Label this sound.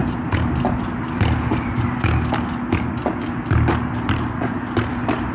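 football kick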